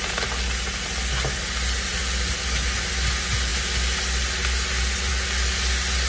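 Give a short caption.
Riced cauliflower, mushrooms, onion and garlic sizzling steadily in hot avocado oil in a stainless steel pot, stirred with a plastic spoon that now and then gives a light tap against the pot.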